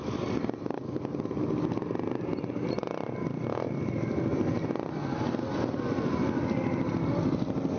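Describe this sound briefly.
Engines of a group of motorcycles running in traffic.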